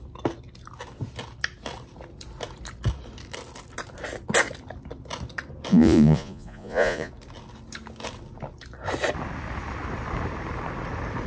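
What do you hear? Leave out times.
Irregular crisp clicks, knocks and crunches, some louder than others, over a faint low hum.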